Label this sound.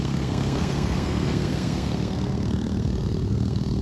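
boat engine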